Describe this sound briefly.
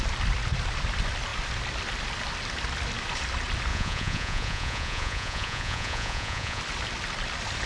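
Koi pond waterfall and babbling brook: water splashing and trickling steadily.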